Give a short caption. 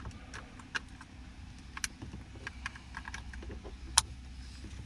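Scattered small plastic clicks and taps as a 2013 Nissan Altima's power-window switch panel is handled and pressed back into the door trim.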